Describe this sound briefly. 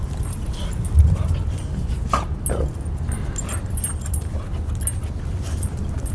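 Two dogs play-fighting, with play growls, yips and scuffling.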